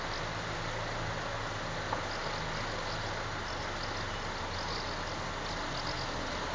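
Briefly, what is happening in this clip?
Outdoor town ambience: a steady low rumble and hiss of distant traffic, with faint high bird chirps now and then.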